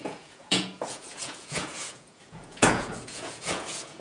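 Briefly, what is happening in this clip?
Cleaver chopping pork belly on a thick round wooden chopping block.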